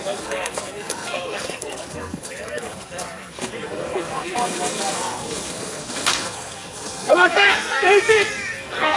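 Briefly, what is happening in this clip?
Slowpitch softball field.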